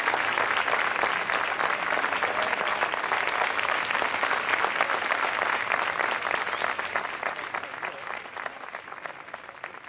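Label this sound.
applause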